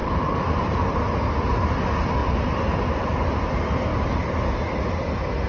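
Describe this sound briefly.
Chinese high-speed train running at speed: a steady rumble and rushing noise.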